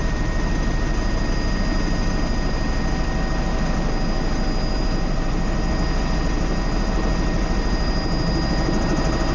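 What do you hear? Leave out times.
Helicopter running steadily: a loud low rumble with a constant high engine whine over it.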